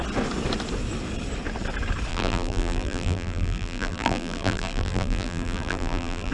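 Enduro mountain bike ridden down dirt singletrack: wind rumbling on the camera microphone over the tyres rolling on dirt, with scattered clicks and rattles from the bike over bumps.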